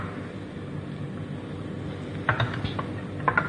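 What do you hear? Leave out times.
Metal spoon clinking against a stainless steel bowl while cream is spooned into a chicken marinade.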